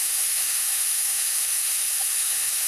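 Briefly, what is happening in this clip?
Large vertical band sawmill running as a log on the carriage is fed through the blade: a loud, steady, high-pitched hiss with a steady mid tone underneath, unchanging throughout.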